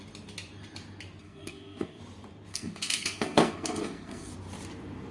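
Utility knife scraping and cutting the plastic seal on a small cardboard box, with scattered small clicks. About two and a half seconds in comes a louder rustling stretch as the plastic wrap is pulled off the box by hand.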